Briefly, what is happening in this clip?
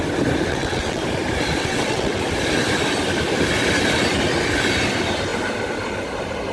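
Passenger coaches of a Czech Railways train rolling past on the rails.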